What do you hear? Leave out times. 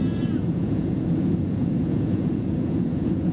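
Steady cabin noise of an Airbus A320-200 in its climb, engine and airflow together as a loud, even rumble.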